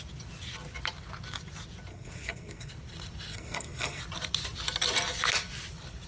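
Handling noises as a scroll saw blade, released from its upper clamp, is threaded through a drilled starter hole in a taped stack of wood blanks on the saw's metal table: faint rubbing and a few light clicks, then one sharp click near the end, the loudest sound. The saw is not running.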